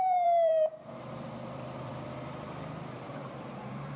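Fire engine siren sounding a slow falling wail, cut off abruptly about a second in, followed by the truck's engine running steadily as it rolls past.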